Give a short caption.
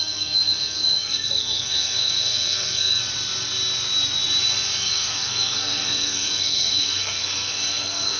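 XK K127 micro RC helicopter's electric motors and rotors running at a steady high whine as it hovers after a one-key automatic takeoff.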